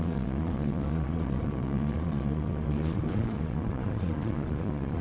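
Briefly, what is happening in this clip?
Cabin sound of a Volvo B7RLE single-deck bus on the move.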